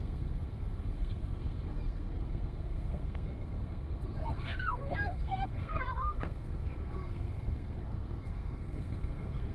醉月湖, National Taiwan University - At the lake
At the university, Bird sounds, Goose calls